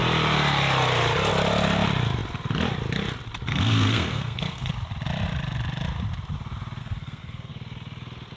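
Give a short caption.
Honda CRF450L's single-cylinder four-stroke engine being ridden off-road, its pitch rising and falling as the throttle is worked.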